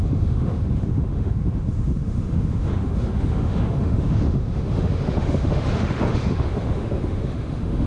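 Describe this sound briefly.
Wind buffeting an action camera's microphone in paraglider flight: a loud, steady low rumble that swells in gusts.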